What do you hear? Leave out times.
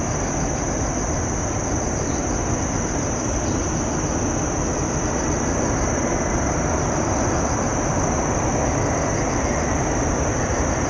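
Steady outdoor ambience: a constant high-pitched insect trill over a steady low rush.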